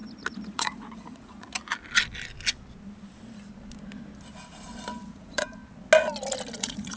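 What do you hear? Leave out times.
Clicks and clinks of a metal food can being opened by hand.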